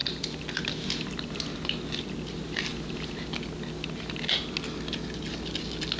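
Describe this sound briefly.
Pembroke Welsh Corgi gnawing a dried Angus beef Achilles tendon chew.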